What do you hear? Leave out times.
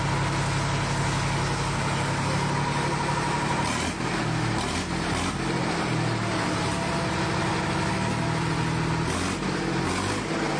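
Deutz three-cylinder diesel engine running steadily, its low pitch stepping up and down a few times as the engine speed changes, with a few short knocks.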